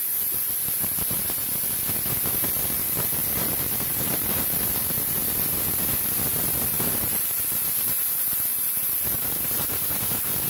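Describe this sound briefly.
CNC plasma cutting torch cutting 2 mm hot-rolled steel plate: a loud, steady hiss from the arc and its air, with one short break.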